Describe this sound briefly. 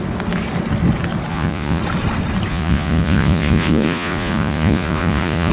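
Gas-turbine jetfoil Rainbow Jet running foilborne at speed, heard as a steady rush with a faint steady high tone. Gusts of wind buffet the microphone.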